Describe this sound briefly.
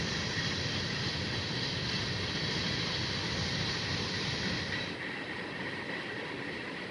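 Freight train of tank cars and covered hoppers rolling past, a steady noise of wheels on rail.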